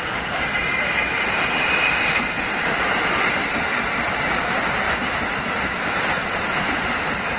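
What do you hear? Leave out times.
An MTA R160B subway car train with Alstom propulsion running past close by, a steady rumble of its wheels on the rails.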